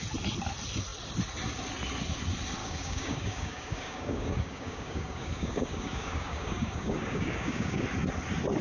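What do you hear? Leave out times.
Wind buffeting the phone's microphone, a steady low rumble.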